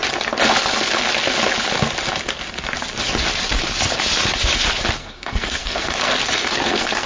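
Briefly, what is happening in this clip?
Plastic shrink-wrap crinkling loudly and continuously as hands grip and rub two large foam car-cleaning sponges.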